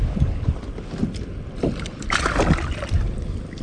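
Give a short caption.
Sea water lapping and sloshing against a plastic fishing kayak's hull in several short bursts, over a low rumble of wind on the microphone.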